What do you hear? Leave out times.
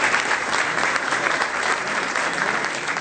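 An audience applauding.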